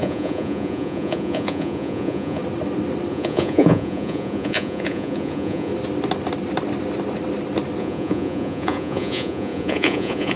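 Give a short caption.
Small clicks, taps and light rattles of metal parts and tools handled at a chainsaw's carburetor and linkage, over a steady low hum.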